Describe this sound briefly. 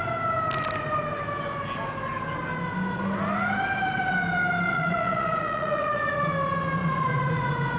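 A fire engine's siren winding slowly down in long falling wails.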